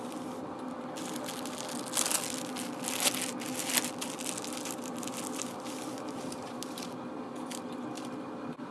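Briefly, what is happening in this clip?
Clear plastic bag crinkling as hands handle it and take a silk scarf out.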